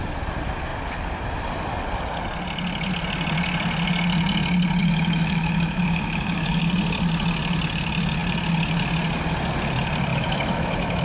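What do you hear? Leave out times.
A heavy engine running steadily.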